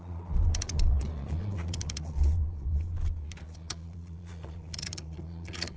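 Socket ratchet clicking in short bursts as it works the 10 mm nut on a car battery's negative terminal clamp. Low thumps about a half and two and a half seconds in are the loudest sounds.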